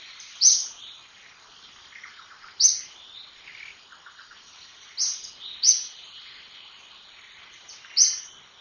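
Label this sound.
bird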